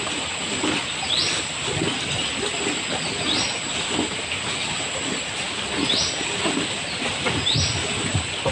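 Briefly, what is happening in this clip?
Cows munching and pulling at cut grass in a trough: soft, irregular crunching and rustling.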